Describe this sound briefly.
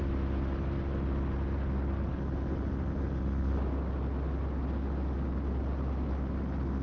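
Paramotor engine and propeller running steadily.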